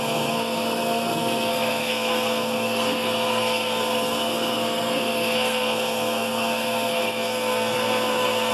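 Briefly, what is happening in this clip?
Upright vacuum cleaner running steadily, a motor whine over a broad rushing hiss, while its hose's brush nozzle is drawn over a cat's fur.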